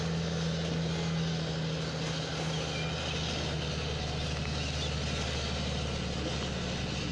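An engine running steadily, a low even hum that shifts slightly in pitch about three seconds in.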